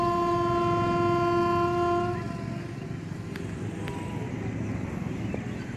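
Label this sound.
train horn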